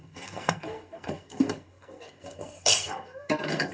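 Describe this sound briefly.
Aluminium pressure cooker.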